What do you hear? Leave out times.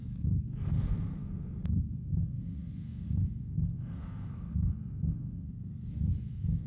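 Slow heartbeat.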